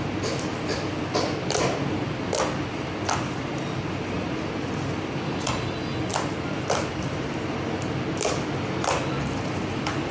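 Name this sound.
slime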